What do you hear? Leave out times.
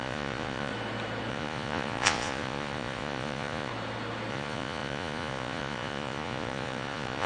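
Steady low mechanical hum of machinery or air handling.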